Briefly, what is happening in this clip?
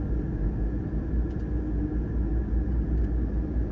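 A passenger ferry's engines droning steadily under way, a deep rumble with a steady hum above it, mixed with the rush of water churned up in the wake.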